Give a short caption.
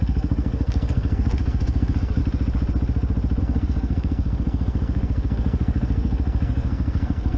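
KTM enduro motorcycle engine running as the bike rides a dirt trail, heard from on the bike.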